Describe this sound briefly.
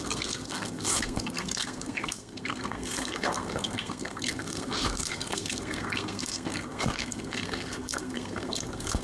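Close-miked mouth sounds of people eating fried chicken drenched in hot sauce: wet chewing and lip smacking, made up of many short clicks.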